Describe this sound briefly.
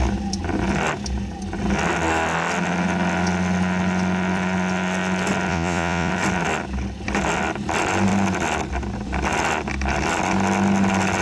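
Motor scooter engine running while riding, its pitch rising and falling again and again with the throttle.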